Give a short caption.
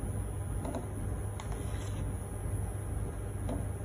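A metal spoon scraping whipped coffee froth out of a mixer jar into a mug, with irregular light clicks and taps of the spoon against the jar and mug over a steady low hum.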